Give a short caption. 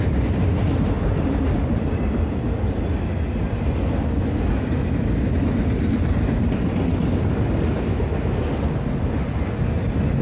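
Freight train of autorack cars rolling past at speed: a steady rumble with wheels clattering over the rail joints.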